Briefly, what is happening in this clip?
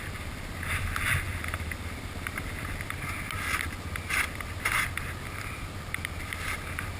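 Quad (ATV) engine running low and muffled, a steady low rumble, with a few sharp clicks now and then.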